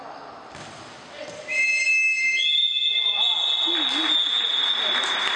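Referee's whistles giving long final blasts to end a futsal match: a steady shrill whistle starts about one and a half seconds in, a second, higher one joins a second later and holds to the end, over chatter and noise in the sports hall.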